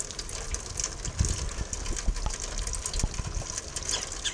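Rain falling, with wind rumbling on the microphone. Two short knocks about two and a half and three seconds in.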